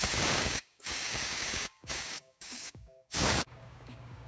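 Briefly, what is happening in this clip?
Compressed-air blow gun hissing in several blasts.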